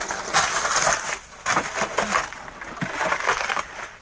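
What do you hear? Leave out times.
Hand digging tools scraping and scooping volcanic sand and gravel, loading a wheelbarrow, in irregular strokes with gritty crunches and knocks.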